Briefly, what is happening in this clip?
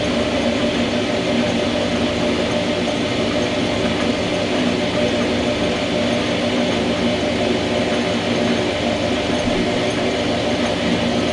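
Small metal lathe running steadily, its spindle and gear train giving an even mechanical drone, spun up to centre-drill the workpiece.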